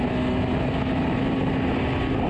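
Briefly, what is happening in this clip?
BMW R 1250 GS Adventure's boxer-twin engine under way.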